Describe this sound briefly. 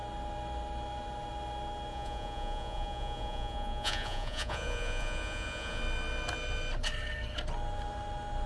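Canon Selphy CP1300 dye-sublimation photo printer at work.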